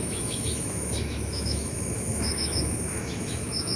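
Steady high-pitched insect trill, like a cricket's, running under brief high chirps that come in twos and threes.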